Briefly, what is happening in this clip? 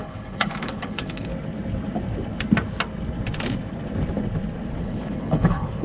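Steady low wind rumble on the microphone with water lapping at the boat, under scattered sharp taps and knocks as a just-landed crappie and the fishing rod are handled on the boat's deck.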